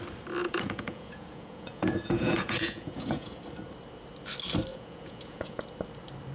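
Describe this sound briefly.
A few sharp clinks and knocks as a cooker's metal inner pot and a mesh strainer are handled, and washed rice is tipped from the strainer into the pot.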